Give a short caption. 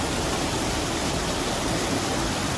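Water pouring from the outlets of a treatment basin's V-notch weir trough into a concrete channel: a steady rush of falling, churning water.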